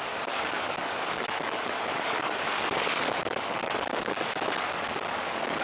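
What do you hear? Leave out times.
Sea water rushing along the hull of a moving ferry, a steady, dense hiss with no letup.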